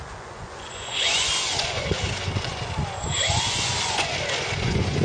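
RC model airplane motor and propeller revved up twice on the ground, each time a whine of about a second that rises and falls in pitch. Wind rumbles on the microphone underneath.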